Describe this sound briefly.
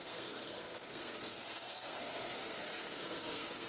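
Clausing 8520 vertical mill running steadily under a loud hiss from a shop-vacuum hose sucking aluminium chips out of the machined pocket.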